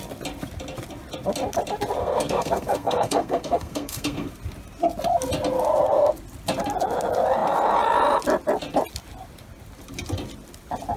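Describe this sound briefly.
Hens clucking and calling while feeding at a galvanized metal treadle feeder, with many sharp clicks of beaks pecking at the feed tray.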